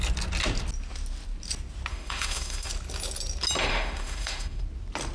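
A bunch of keys jangling, with clicks as a key works a metal door lock. Then the steel links of an ABUS folding bike lock clink and rattle as it is unfolded, loudest in a cluster of metallic ringing about three seconds in.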